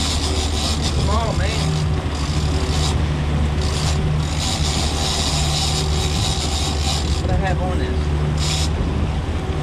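Three Mercury outboard motors running at trolling speed, a steady low drone, under a constant hiss of wake water and wind on the microphone.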